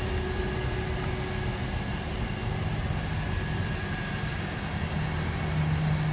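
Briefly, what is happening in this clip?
Boom crane truck's diesel engine running steadily, driving the hydraulics as the boom hoists a rooftop air-conditioning unit; its hum shifts a little in pitch.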